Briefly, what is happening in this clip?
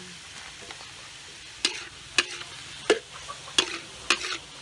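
Chopped chicken gizzards sizzling as they stir-fry in a metal wok, with a metal spatula clacking and scraping against the pan in quick strokes as the pieces are tossed.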